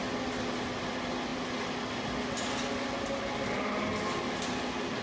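Steady hum of a large industrial workshop, with a few faint knocks and ticks in the second half.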